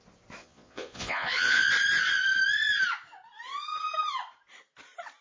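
A person screaming: one long, high-pitched scream of nearly two seconds starting about a second in, then a shorter one that rises and falls.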